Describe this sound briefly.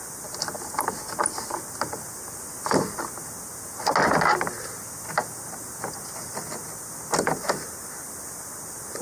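Hand tools working on an RV roof vent lid: a screwdriver turning a screw into the lid's metal hinge bar, with small clicks and knocks of tools against metal and plastic.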